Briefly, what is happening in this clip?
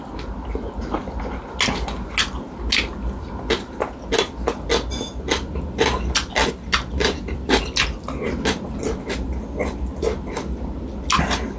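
Close-miked chewing of malatang and pickled radish: a steady run of small wet mouth clicks and crunches.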